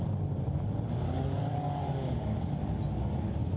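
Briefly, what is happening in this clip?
Compact demolition derby car's engine running loud and revving up and down repeatedly, heard close up from on top of the hood.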